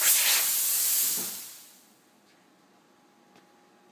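Compressed air hissing loudly out of the air-bearing spindle's freshly cut air supply line. The hiss dies away over about two seconds as the pressure bleeds off.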